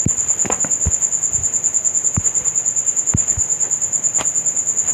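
A cricket trilling steadily, a high even pulsing note, with a few soft knocks scattered through it.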